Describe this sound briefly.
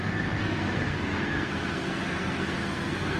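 Mobile crane's diesel engine running steadily under load as it lifts and swings a large water tank, its revs shifting a few times.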